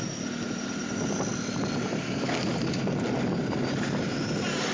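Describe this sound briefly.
Engine running steadily with wind and road noise, heard from a vehicle moving along a road.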